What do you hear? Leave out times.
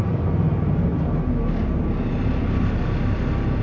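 Cabin noise of a BMC Procity city bus under way: its Cummins ISB turbo-diesel engine running as a steady low drone, with road and tyre noise.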